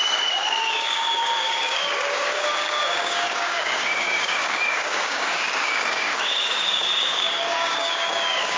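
Concert audience applauding steadily, with long held cheers and whistles ringing out over the clapping.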